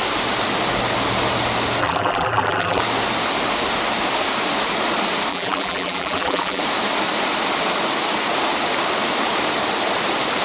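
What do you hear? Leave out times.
Waterfall cascading down stepped ledges of layered rock, a steady, unbroken rush of falling water.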